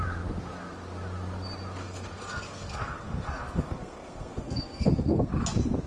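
Crows cawing, a string of short harsh calls, over a steady low hum. About five seconds in there is a louder burst of low rumbling noise with a couple of sharp knocks.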